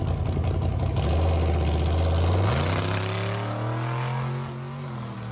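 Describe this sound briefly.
Drag cars' engines revving and accelerating hard, loud, with the engine pitch climbing and dropping several times.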